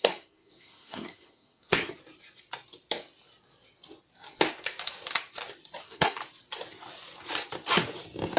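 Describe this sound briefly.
Cardboard box being opened and handled by hand.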